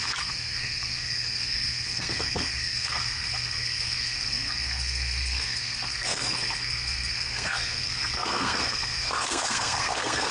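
Night chorus of frogs and insects, a steady high-pitched trilling at two pitches. Near the end come splashing and rustling as a cast net is hauled out of the water.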